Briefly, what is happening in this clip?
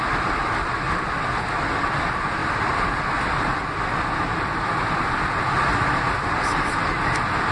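Steady road noise of a car travelling at highway speed, heard from inside the cabin.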